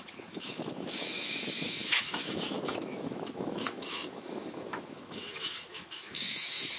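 Trolling rod's fishing reel being cranked to bring in a hooked brown trout, its gears making a fast, steady ratchet-like clicking. Several stretches of high hiss come and go over it.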